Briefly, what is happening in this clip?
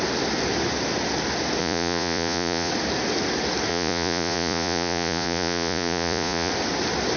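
Muddy floodwater pouring over a low drop and churning in foam below it: a steady, unbroken rushing.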